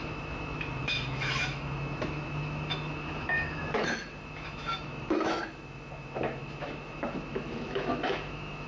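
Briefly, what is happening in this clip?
Irregular metallic clinks and knocks of steel parts being handled on an axe grinding jig, as the file is swapped for the diamond stone and the holder bar is set over the clamped axe blade.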